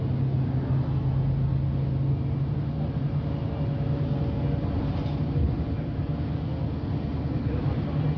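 Interior of an Alexander Dennis Enviro 200MMC single-deck bus on the move: a steady engine drone under road and tyre noise. The engine note fades about two and a half seconds in and returns near the end, with a low bump about five and a half seconds in.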